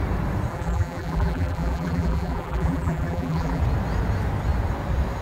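Open-air ambience: a low, uneven rumble of wind on the microphone, with a bird chirping faintly a few times in quick succession in the second half.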